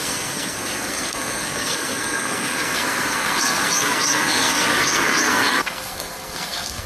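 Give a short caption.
A car approaching along a road.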